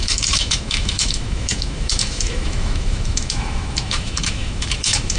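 Typing on a computer keyboard: quiet, irregular keystrokes entering figures, with a couple of sharper clicks near the end.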